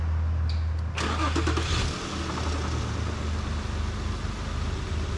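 The Infiniti M35's 3.5-litre V6 is cranked and started, freshly filled with oil. About a second in it catches with a brief rev-up, then settles into a steady idle.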